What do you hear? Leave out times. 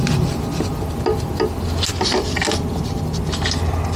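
A few light, scattered metallic clicks and taps as the piston of a Minarelli V1 50cc engine is worked by hand on its connecting rod, turning the crankshaft to check the bottom end.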